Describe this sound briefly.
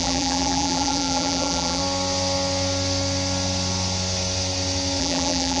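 CNC milling machine roughing a metal plate.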